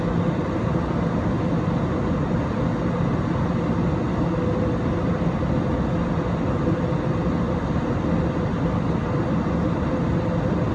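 Steady in-flight cabin noise of an Airbus A320-216 heard from a window seat over the wing: the CFM56 turbofans' drone under the rush of airflow, with a constant low hum and a constant higher tone.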